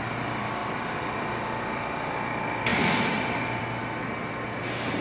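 R179 subway train standing at the platform with its doors open, its equipment giving a steady hum. Two short bursts of hiss cut in, about three and five seconds in, the first the louder.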